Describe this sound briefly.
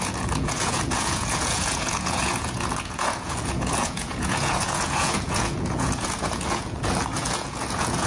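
Clear plastic packaging crinkling and crackling steadily as it is handled, torn open and a stethoscope pulled out of it.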